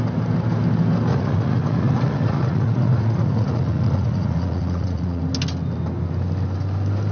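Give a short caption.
Nissan Silvia S15 Spec R's turbocharged SR20DET four-cylinder engine heard from inside the car.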